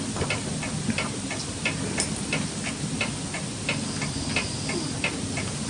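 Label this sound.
ticking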